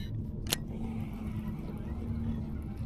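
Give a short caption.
Baitcasting reel spool spinning as a cast pays out line.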